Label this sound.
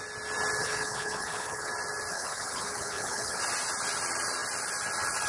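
circular saw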